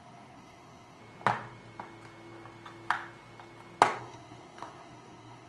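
Plastic snap clips of a headphone ear-cup housing clicking as a plastic spudger pries the two halves apart: several sharp clicks with fainter ticks between, the loudest about four seconds in.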